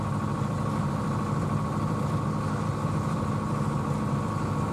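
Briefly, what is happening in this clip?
International Harvester tractor's diesel engine running steadily at road speed, heard from inside the cab, with a steady high whine over it.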